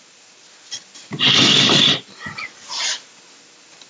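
A short, breathy, snort-like sound from a person's nose and throat, about a second long, a little over a second in, followed by two fainter breaths.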